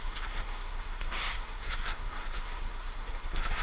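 Felt-tip marker writing on paper: faint, scratchy strokes coming and going, the clearest about one and a half seconds in.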